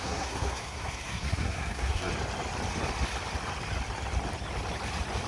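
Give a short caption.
Wind buffeting the microphone over a steady lake-shore wash of small waves lapping and motorboats running in the distance.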